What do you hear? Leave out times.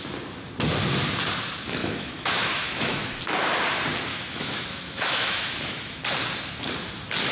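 Silent rifle drill by a ceremonial drill team. Hands slap on bayonet-fixed rifles, and rifle butts and boots knock on a hard floor.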